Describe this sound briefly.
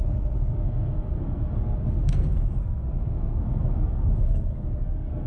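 Steady road and engine rumble of a car cruising on a highway, heard from inside the cabin.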